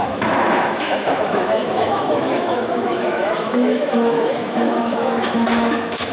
hjärta to hjärta, huge 2nd hand boutique
Linköping, Sweden